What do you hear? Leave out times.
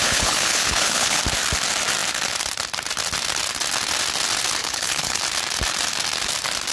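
A 500-gram Cutting Edge Fireworks 'Amazing' fountain firework spraying sparks, with a continuous hiss and dense crackling.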